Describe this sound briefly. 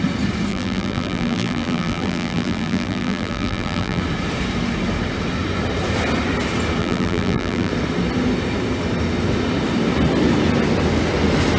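Long intermodal freight train of container flat wagons rolling past, with a continuous rumble and clatter of wheels on the rails.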